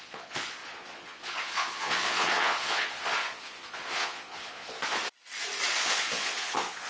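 A padded mailer envelope and paper packaging rustling and crinkling in the hands as the package is opened and its contents pulled out, in irregular bursts with a brief break about halfway through.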